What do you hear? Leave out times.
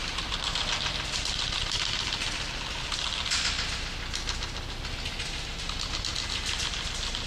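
Computer keyboard typing in bursts of rapid key clicks with short pauses between them, over a low steady hum.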